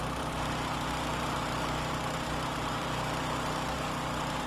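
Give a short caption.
John Deere snowblower's single-cylinder engine running steadily under load, with the rush of snow being thrown out of the discharge chute.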